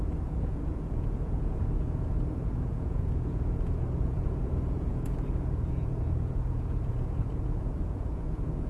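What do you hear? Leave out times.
Steady road noise inside a moving car's cabin: a low rumble and drone from tyres and engine, with a few faint clicks.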